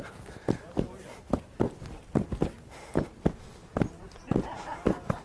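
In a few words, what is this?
foot stamps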